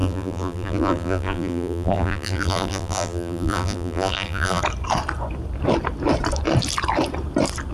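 Close-miked chewing of a hand-fed mouthful of rice and squid roast: a quick run of wet mouth clicks and smacks, sparse at first and much denser from about two seconds in.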